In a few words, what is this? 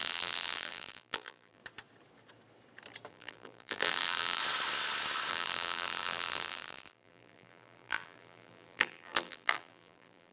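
power tool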